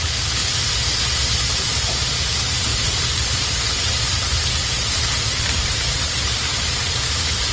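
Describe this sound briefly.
Chicken thigh pieces sizzling in oil in a frying pan, a steady hiss.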